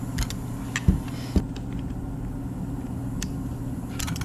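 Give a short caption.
Ultrasonic cleaner running with a steady buzzing hum.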